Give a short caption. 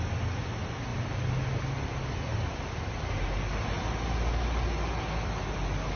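Buses running at a bus interchange.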